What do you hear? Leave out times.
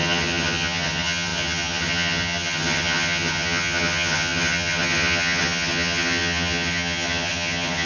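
Jackhammer hammering steadily, driving a Manta Ray earth anchor's drive rod into the soil of the bank.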